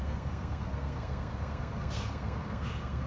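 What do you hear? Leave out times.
Steady low outdoor rumble.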